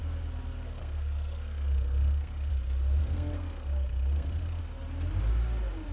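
Forklift engine running with a deep rumble, its pitch and loudness rising and falling as the truck is driven and worked.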